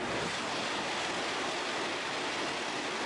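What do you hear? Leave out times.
E5 series Shinkansen passing at high speed by a tunnel mouth.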